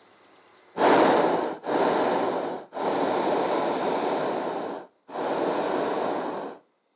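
Hot-air balloon's propane burner firing in four blasts, each a loud steady hiss lasting about one to two seconds, with short gaps between them.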